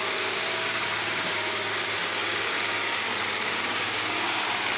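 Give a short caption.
8 HP snowblower engine running steadily, its exhaust muffled through a car's Thrush Turbo muffler.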